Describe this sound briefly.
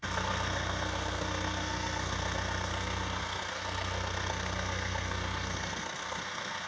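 Diesel engine of a 2008 Terex TX970B backhoe loader running steadily while its hydraulics work the boom, stabilizers and loader, with a few short sharp knocks from the moving parts.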